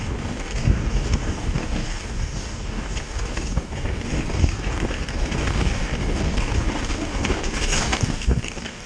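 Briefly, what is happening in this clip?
Specialized Turbo Levo electric mountain bike descending rocky singletrack: tyres rolling over rock and dry leaves, with frequent short knocks and rattles from the bike over bumps, and wind on the microphone.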